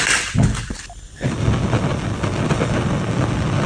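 A few handling clicks, then about a second and a half in a Bunsen-type gas burner catches and its flame runs with a steady hiss.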